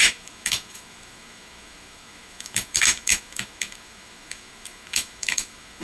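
Scattered sharp cracks and clicks of a cooked lobster shell being pried apart by hand close to the microphone: one loud crack about half a second in, a quick run of cracks around the middle, and a few lighter clicks near the end.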